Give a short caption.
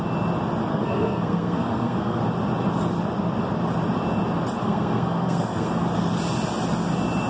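NJ Transit multilevel push-pull train with an ALP-46 electric locomotive at the platform: a steady hum and whir with a low drone, and a faint high beep repeating at regular short intervals.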